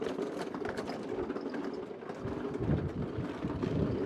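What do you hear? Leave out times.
A lawn mower being wheeled along.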